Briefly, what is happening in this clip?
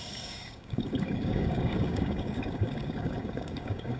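A scuba diver breathing through a regulator underwater.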